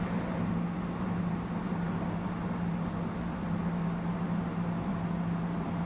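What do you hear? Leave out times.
JR West 221 series motor car running between stations, heard from inside the car: its MT64 traction motors and gears hum steadily over the rumble of wheels on rail, the low hum sinking slightly in pitch.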